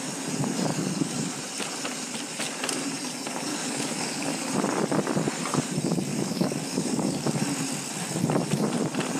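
Specialized Enduro mountain bike descending a packed-dirt trail at speed: a steady rushing noise of tyres and moving air, broken by frequent short rattles and knocks from the bike over bumps.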